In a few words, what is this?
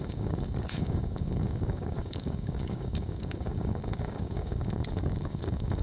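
mouse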